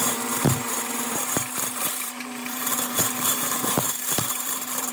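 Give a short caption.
Lathe running with a steady hum while a hand-held turning tool cuts a spinning epoxy-resin and bamboo-tuber blank: a scraping hiss of shavings that swells and eases as the tool bites, with scattered sharp ticks and knocks.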